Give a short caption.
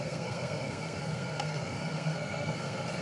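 Steady roar of a portable gas camping stove burning under a wok, with stir-fried shrimp and peppers sizzling as a spatula stirs them.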